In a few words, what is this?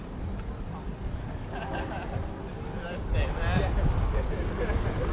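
wind noise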